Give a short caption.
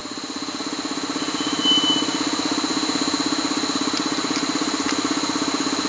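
EP07 electric locomotive standing with its cooling blowers and motor-generator running: a steady high whine over a lower hum.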